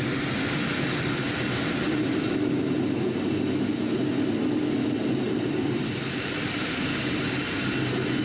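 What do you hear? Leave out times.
Traditional single-head concrete floor grinder, driven by an electric motor, grinding dry over rough concrete: a loud, steady grinding noise with a high whine held throughout. The lower grinding sound swells and eases as the head is pushed across the surface.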